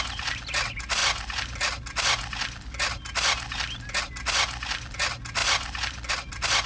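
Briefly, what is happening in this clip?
Small metal shovel scraping and chipping at hardened, crumbly concrete on a hard board, raking the grit and chunks about.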